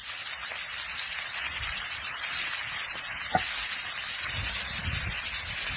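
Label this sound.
frying pan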